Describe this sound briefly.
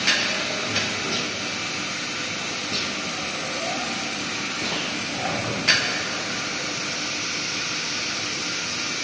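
Machinery of a short-cycle hot press line running: a steady mechanical hum broken by sharp clanks and knocks from the vacuum-suction board loader as it picks up and moves particleboard.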